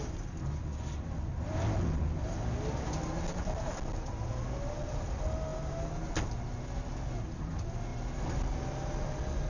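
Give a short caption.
Mitsubishi rally car's engine heard inside the cabin at stage pace, revving hard and rising in pitch again and again through the gear changes.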